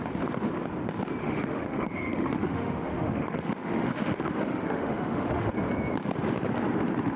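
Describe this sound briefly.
Many fireworks and firecrackers going off at once at varying distances.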